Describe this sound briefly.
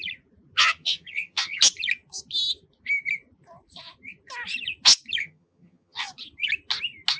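Budgerigar chirping and warbling: a fast, near-continuous string of short, high chirps and squawks with brief pauses, and a few sharp clicks.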